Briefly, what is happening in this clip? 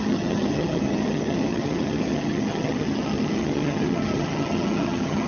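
Freight train of empty container flat wagons passing close by behind a Medway electric locomotive.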